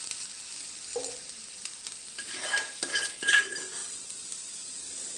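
Hot oil with garlic, onion and ginger sizzling in a small frying pan as it is poured into the raw momo filling, with sharp clicks and a burst of metal scraping and tapping about two and a half to three and a half seconds in as the pan is emptied against the bowl.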